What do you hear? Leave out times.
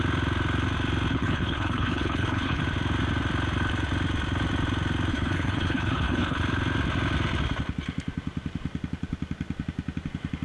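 Honda TRX450 ATV's single-cylinder four-stroke engine running at a steady throttle on a dirt trail.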